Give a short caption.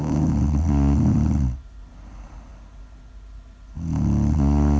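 A sleeping person snoring loudly.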